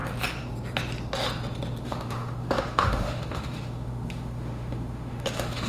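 Soft scattered clicks and wet scraping of a wooden spoon and fingers scooping uni out of opened sea urchin shells, with one firmer knock about two and a half seconds in, over a faint steady low hum.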